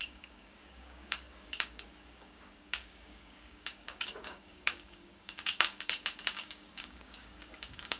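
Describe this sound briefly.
Mustard seeds popping in hot oil in a small pan.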